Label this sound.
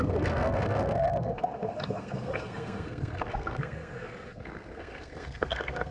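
air bubbles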